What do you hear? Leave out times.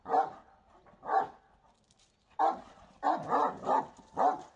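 Young Karakırçıl, a Turkish livestock guardian dog, barking.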